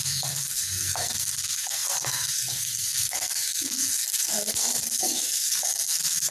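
Sliced shallots sizzling in hot ghee and coconut oil in a clay pan, stirred with a wooden spatula that clicks and scrapes against the pan now and then.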